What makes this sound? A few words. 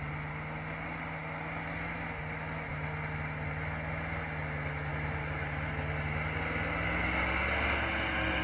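truck engine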